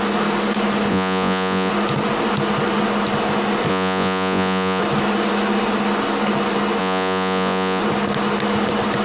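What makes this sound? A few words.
slime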